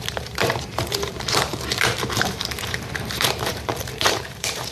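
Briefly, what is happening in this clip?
A cardboard trading-card box being torn and pried open by hand.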